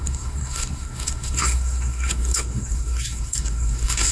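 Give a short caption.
Mocotaugan (curved crooked knife) shaving strips of bark and wood off a dry stick.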